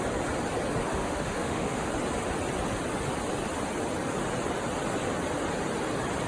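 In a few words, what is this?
surf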